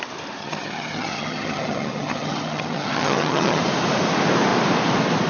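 Ocean surf breaking and washing on the beach, a steady rush that grows louder about halfway through. A few faint clicks near the start.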